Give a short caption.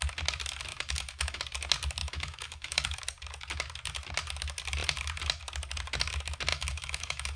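Stock Redragon K631 Castor 65% mechanical keyboard with red linear switches and a plastic plate, typed on fast and continuously with several short pauses. The keystrokes sound plasticky and cheap, with little or no ping.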